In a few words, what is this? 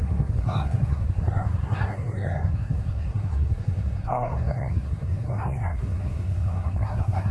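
engine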